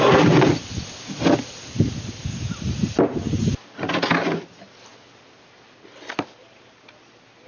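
OSB wooden box being handled and set down on a wooden bench: a series of separate wooden knocks and scrapes, the sharpest about two and a half seconds in, over a steady hiss that cuts off suddenly about three and a half seconds in.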